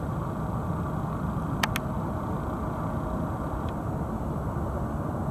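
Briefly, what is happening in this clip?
Boeing 747-400's four jet engines on final approach: a steady rumble with a faint whine that grows steadily louder as the airliner comes nearer.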